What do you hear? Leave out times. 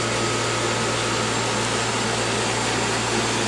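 Steady low hum with an even hiss over it, unchanging throughout, like a fan or electrical noise.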